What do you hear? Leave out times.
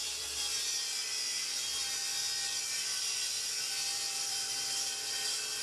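Makita plunge-cut track saw starting up and cutting lengthwise through a thick live oak slab, running steadily.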